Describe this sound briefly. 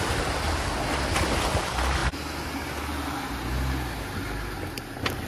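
A Jeep driving through a shallow mud hole.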